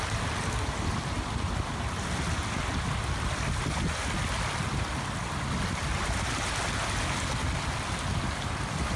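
Wind buffeting the phone's microphone in a low, fluttering rumble, over small waves lapping in shallow choppy water.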